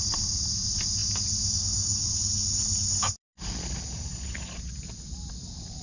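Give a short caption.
Steady, high-pitched chorus of insects, with faint crackles and rustles of dry leaf litter being handled.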